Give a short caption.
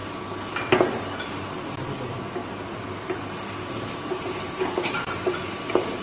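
Chopped onions and bell peppers sizzling in oil in a pan as they are stirred and sautéed, with a few sharp knocks of the stirring utensil against the pan.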